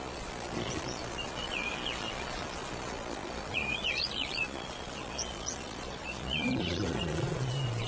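A lion gives a low call lasting about a second and a half, starting about six and a half seconds in, over a steady outdoor background with short high bird chirps several times.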